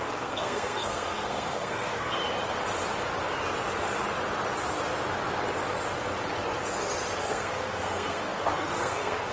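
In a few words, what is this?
bird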